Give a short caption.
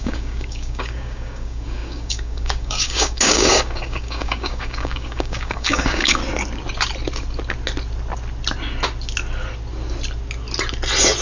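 Close-up mouth sounds of a person chewing noodles and soft food: wet, irregular chewing with scattered small clicks and a few louder smacks.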